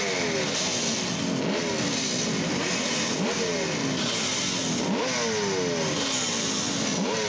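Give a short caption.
A row of Kawasaki 750 H2 air-cooled two-stroke triple motorcycles idling and being revved together, throttles blipped over and over so that the engine pitch keeps sweeping up and back down from several bikes at once.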